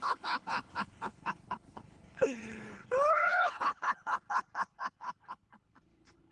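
A person laughing hard in quick bursts, about four or five a second, broken by a long high squeal a little over three seconds in. The laughter dies away near the end.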